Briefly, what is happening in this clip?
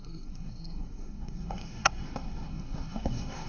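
An insect chirping.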